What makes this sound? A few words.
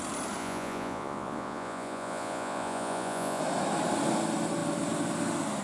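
siren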